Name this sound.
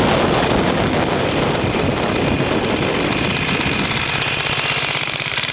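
motorcycle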